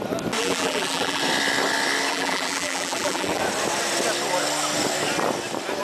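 A large crowd of men talking and shouting over one another, many voices at once, getting louder about half a second in.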